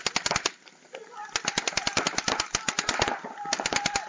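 Paintball markers firing rapid strings of shots, about ten a second, in three bursts: a short one at the start, a longer one from about one and a half to three and a half seconds in, and a brief one near the end.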